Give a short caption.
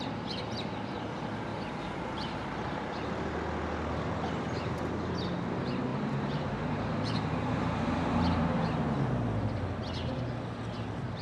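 Small birds chirping over passing road traffic.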